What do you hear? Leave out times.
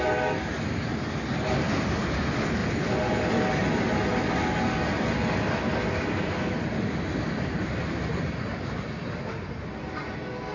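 A CSX GP40-2 diesel locomotive sounds its horn in several blasts.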